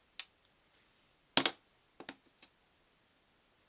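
Handling clicks of an Apple Watch against its magnetic charging puck: a small click, one louder clack about one and a half seconds in, then a few light clicks.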